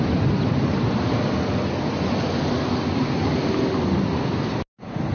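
Steady road traffic noise of a busy city street: cars and motorbikes running past. The sound drops out completely for an instant about five seconds in, then the traffic noise resumes.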